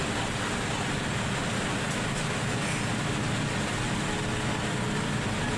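Steady noise inside a bus cruising on a wet highway in heavy rain: the engine running, tyres hissing on the wet road, and rain on the bus.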